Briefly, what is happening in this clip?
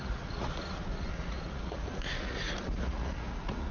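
Outdoor background noise with an uneven low rumble of wind and handling on a handheld microphone.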